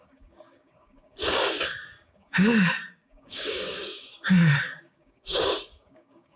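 A young man crying: five sharp, breathy sobs about a second apart, two of them with a short voiced cry.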